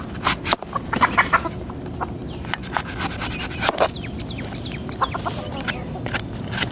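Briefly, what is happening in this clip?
A knife cutting a guava knocks on a plastic cutting board in scattered sharp clicks, with chickens clucking in the background.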